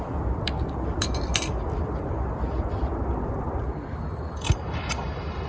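A few short metallic clicks and clinks from a small propane cylinder and a wrench being handled, the loudest about four and a half seconds in, over a steady low rumble.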